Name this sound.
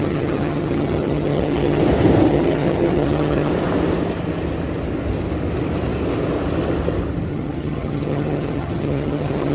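ocean waves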